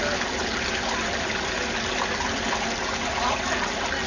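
Water running and trickling steadily through a rock touch pool.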